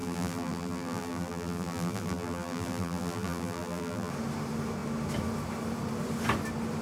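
Steady machine hum with a strong low tone, with a light knock about six and a half seconds in and a sharper knock just before the end.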